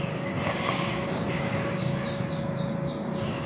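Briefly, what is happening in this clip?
Wild animals calling: a few short chirping glides.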